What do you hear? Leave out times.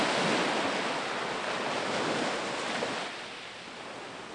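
Small waves breaking and washing up on a sandy beach.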